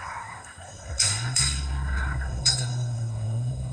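Several short, high-pitched animal calls, the first drawn out and falling slightly, over a steady low hum.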